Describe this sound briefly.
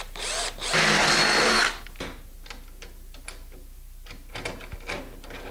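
Cordless drill boring through a solar panel's aluminium frame: a few short bursts.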